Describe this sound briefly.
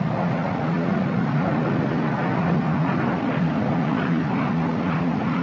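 Twin Pratt & Whitney R-2800 radial piston engines of a Northrop P-61 Black Widow droning steadily in flight: a low, even drone with a rough hiss over it.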